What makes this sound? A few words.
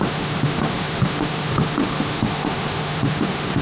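football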